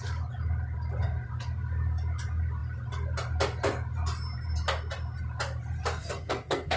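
Elevator car descending, its motor giving a steady low hum, with scattered sharp clicks and knocks over it.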